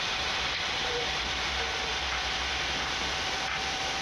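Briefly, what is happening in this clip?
Steady cockpit noise of a Boeing 787 rolling slowly after landing: hiss and rumble from the idling Rolls-Royce engines, airflow and the wheels. A faint thin whine runs through it and creeps slightly upward in pitch.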